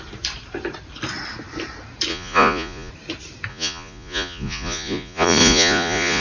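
Table eating sounds: scattered small clicks and taps of chopsticks on bowls and dishes with quiet chewing, and a louder sudden noisy burst about five seconds in.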